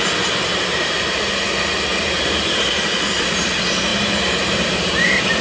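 Russell Hobbs electric hand mixer running steadily, its beaters whisking a thin mixture in a glass bowl. A few short, high chirps come in about four and a half seconds in.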